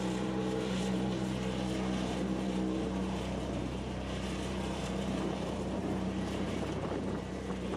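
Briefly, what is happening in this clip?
Cat CB10 tandem asphalt roller's diesel engine running steadily as the roller works fresh asphalt.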